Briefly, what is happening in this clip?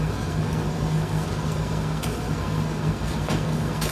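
Scattered metallic clinks and knocks of a wrench, bolts and hardware against a sheet-steel tool cart as it is bolted together, a few sharper knocks standing out, over a steady low hum.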